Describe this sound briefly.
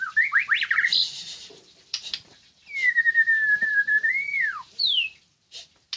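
White-rumped shama singing: bursts of varied whistled phrases.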